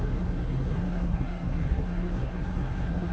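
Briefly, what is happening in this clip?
Freight cars of a passing train rolling over a grade crossing: a steady rumble of wheels on rail with a few light clicks, heard muffled from inside a vehicle's cabin.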